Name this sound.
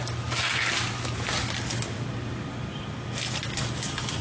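paper rustling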